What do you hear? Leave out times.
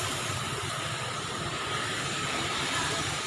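Steady low rumble of motor vehicle engines running on the street, with a faint steady whine over it.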